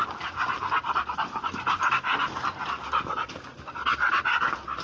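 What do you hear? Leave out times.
A dog panting rapidly and rhythmically, short quick breaths in and out through the open mouth.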